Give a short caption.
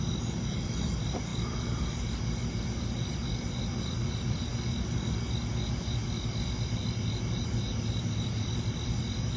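A night chorus of insects trilling steadily in several high, evenly pulsing bands.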